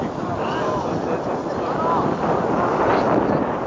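Wind buffeting the microphone with a loud, rough rumble, with faint distant voices calling out on the pitch.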